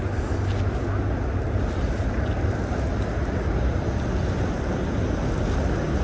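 Steady low rumble of distant road traffic, unchanging throughout.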